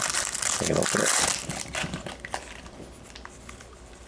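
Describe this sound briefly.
Foil wrapper of a trading-card pack crinkling and tearing as it is ripped open by hand, in irregular crackling bursts.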